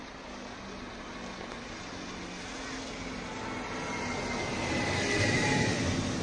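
Czech Railways RegioSpider (Stadler RegioShuttle RS1) diesel railcar approaching and running past, its engine hum and wheel noise growing steadily louder as it nears, with a high-pitched squeal about halfway through.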